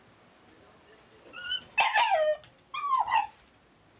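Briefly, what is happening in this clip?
Young dog in a wire playpen yipping and whining.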